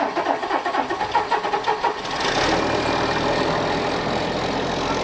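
Case IH Magnum 305 tractor's six-cylinder diesel engine starting: it cranks with an even pulsing beat, catches about two seconds in, and settles into a steady idle.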